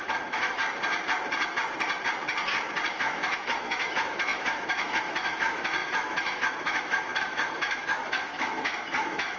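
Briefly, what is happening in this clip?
1889 Lilienthal stationary steam engine No. 137 running at a steady pace.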